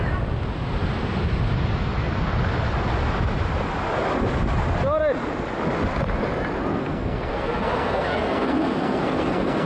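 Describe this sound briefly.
Breaking whitewater surf washing around the camera, with wind buffeting the microphone.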